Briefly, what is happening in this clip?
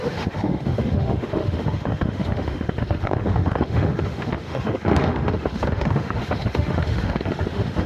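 Honda CG 150 Fan motorcycle under way at steady road speed: its single-cylinder engine runs beneath a heavy rush of wind on the microphone.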